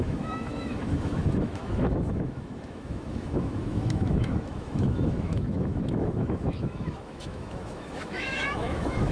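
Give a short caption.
Boeing 777 passing low overhead on approach: loud rushing jet engine noise with a whine that slides down in pitch, over low wind rumble on the microphone. After a brief cut, an approaching Airbus A320-family airliner's engine noise comes in softer, under gusting wind.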